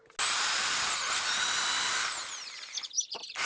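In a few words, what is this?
electric drill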